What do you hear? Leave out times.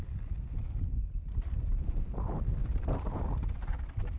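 Wind buffeting the helmet camera's microphone at riding speed, over the crunch of mountain bike tyres on dirt and gravel and the bike rattling over bumps.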